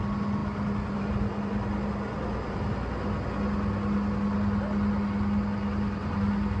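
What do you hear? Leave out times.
Skip loader lorry's diesel engine running with a steady hum while its hydraulic arms lift and tip a skip, with a few sharp clicks.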